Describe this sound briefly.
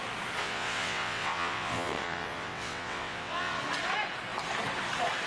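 Ice hockey play in an indoor rink: skates scraping the ice and sticks and puck clacking, with indistinct spectator voices and shouts throughout.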